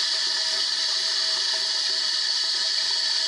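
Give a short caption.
Steady rush of a bathroom tap running into the sink, unchanging throughout, with a high whistle riding on it.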